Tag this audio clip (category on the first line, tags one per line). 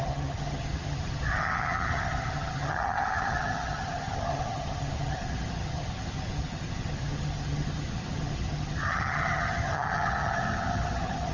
Soundscapes > Nature
data-to-sound
natural-soundscape
phenological-recording
modified-soundscape
field-recording